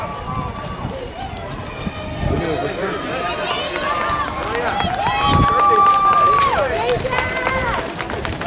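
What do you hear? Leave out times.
A pack of road-race runners streaming past on pavement, their footfalls mixed with spectators' shouting and cheering. A long steady horn tone.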